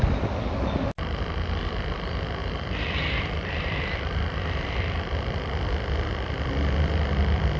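Low, steady outdoor background rumble, cut off briefly about a second in, with faint high chirps a few seconds in.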